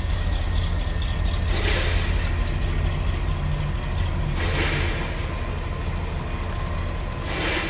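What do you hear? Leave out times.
1965 Chevrolet Corvette's fuel-injected V8 idling steadily after a cold start.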